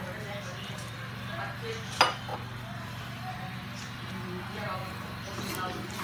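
A steel ladle clinks once against the cooking pan about one and a half seconds in, over a steady low hum.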